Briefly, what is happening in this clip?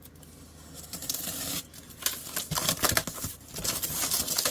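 A taped cardboard shipping box being cut and pulled open.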